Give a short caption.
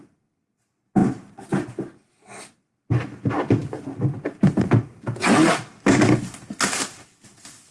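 Plastic wrapping crinkling and a cardboard box rustling in irregular bursts as a plastic-bagged jersey is handled and pulled from its box. The bursts cut off abruptly into dead silence between them.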